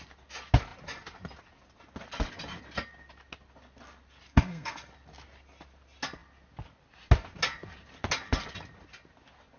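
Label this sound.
punching bag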